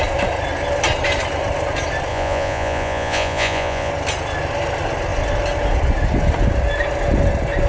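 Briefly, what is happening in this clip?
Compact farm tractor running steadily as it tows a trailer, with a constant whine over its engine.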